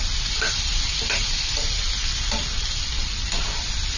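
Raw mango pieces sizzling in hot ghee in a kadhai while a steel spatula stirs them, knocking against the pan a few times over a steady sizzle. The mango is being sautéed (bhuna) for a sweet mango pickle.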